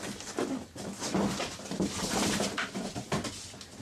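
A large cardboard shipping box being handled and stood on end: rustling and scraping of cardboard with a series of irregular knocks, the loudest about one and a half seconds in and again at about two and a half seconds.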